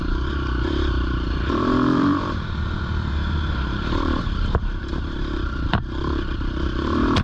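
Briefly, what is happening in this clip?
Dirt bike engine running under load on a rocky trail climb, its revs rising and falling with the throttle.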